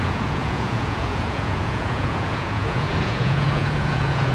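Steady vehicle noise: a continuous wash of road or traffic noise over a low engine hum.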